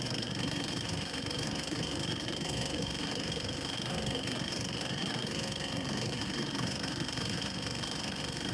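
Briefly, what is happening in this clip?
Steady mechanical whirring hum of a running machine.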